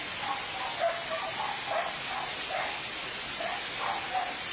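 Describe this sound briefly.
Steady hiss of heavy volcanic ashfall coming down over roofs and trees.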